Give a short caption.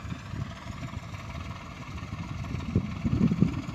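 Tractor's diesel engine running steadily as it works across the field, its pitch drifting a little.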